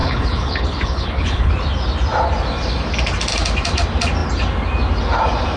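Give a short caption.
Outdoor background: a steady low rumble.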